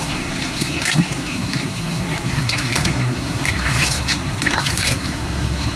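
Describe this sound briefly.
Water sloshing, dripping and splashing in a metal basin as hands wash leafy greens, long beans and a green papaya, with scattered small splashes and a steady low hum underneath.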